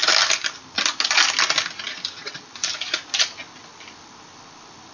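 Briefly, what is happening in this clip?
Football trading cards being handled by hand: irregular bursts of rustling and sliding with sharp clicks.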